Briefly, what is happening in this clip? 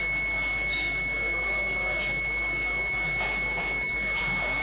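Electrical noise on the commentary audio line: a faint, steady high-pitched whine of two constant tones over hiss and a low mains hum, with a few faint ticks.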